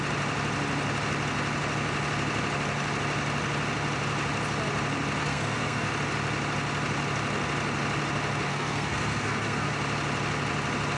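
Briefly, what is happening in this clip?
A vehicle engine idling steadily.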